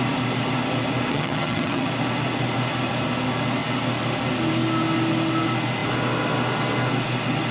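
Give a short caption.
Small metal lathe running, its spindle turning while a carbide insert takes an automatic stepper-fed outside-turning pass along a metal shaft: a steady whirring machine noise.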